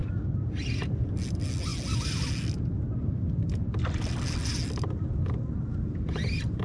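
A redfish being fought on a spinning rod and reel from a kayak: several hissing bursts of up to a second and a half from the reel and the fish at the surface, over a steady wind rumble on the microphone.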